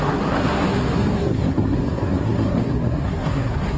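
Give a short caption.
Sea-Doo personal watercraft engine running at speed.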